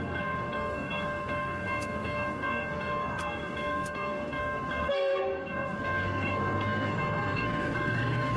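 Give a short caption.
Approaching Metrolink passenger train.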